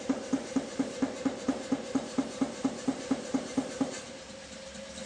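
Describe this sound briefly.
Pneumatic forging hammer running.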